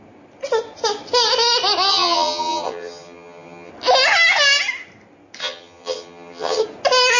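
A toddler girl laughing in high-pitched, giggling bursts: a short one about half a second in, a longer run just after, another in the middle and a fresh one near the end, with brief pauses between.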